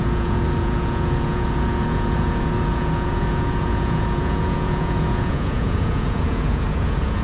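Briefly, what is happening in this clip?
Interior sound of a 1993 BMW E36 325i's M50B25 2.5-litre inline-six with Schmiedmann headers and an aftermarket TA Technix exhaust, cruising at steady revs. The engine drone holds a nearly constant pitch, over road and wind noise inside the cabin.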